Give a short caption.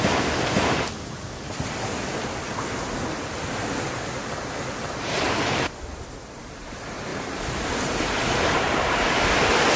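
Wind buffeting the microphone and surf on the shore in a field recording of Anak Krakatau erupting.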